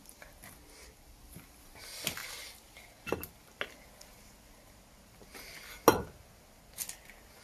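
Footsteps crunching and knocking over loose brick rubble and debris: a few scattered steps and thumps, one much louder knock about five and a half seconds in.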